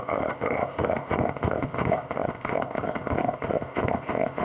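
Pedal boat being pedalled: the paddle wheel churning the water and the pedal drive knocking in a steady rhythm of about three beats a second.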